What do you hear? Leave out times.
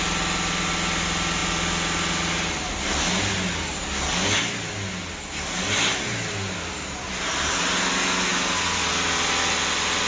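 Mitsubishi Pajero Sport Dakar's four-cylinder turbodiesel idling.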